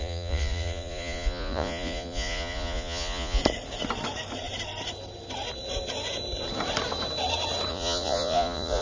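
RC rock crawler on a Redcat Wendigo chassis climbing over rocks. Its electric motor and drivetrain whine, wavering up and down in pitch with the throttle near the end. There are a couple of sharp knocks, about one and a half and three and a half seconds in, as the tires drop onto rock.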